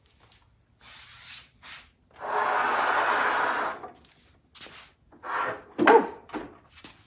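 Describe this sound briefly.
A wooden piece of furniture being turned around on its work surface.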